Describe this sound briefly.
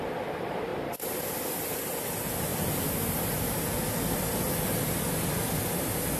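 Compressed-air gravity-feed paint spray gun hissing steadily as paint is sprayed onto a body panel.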